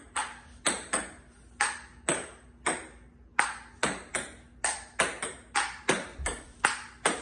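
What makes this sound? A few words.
table tennis ball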